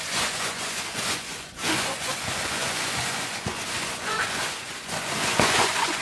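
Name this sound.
plastic bag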